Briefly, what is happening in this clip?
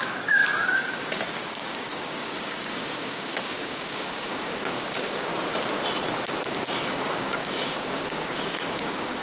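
Male Australian king parrot feeding at a metal seed tray: scattered sharp clicks of its beak picking and cracking seed.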